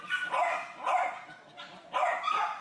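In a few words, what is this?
dog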